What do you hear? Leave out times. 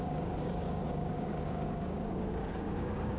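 The 200cc four-stroke engine of an SR5 rental kart, heard onboard. It revs up along the straights and drops off into the corners, over and over.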